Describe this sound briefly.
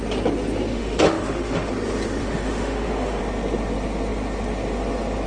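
Komatsu PC71 mini excavator's diesel engine running steadily as it digs a trench. Several sharp knocks are spaced through it as the bucket works the soil.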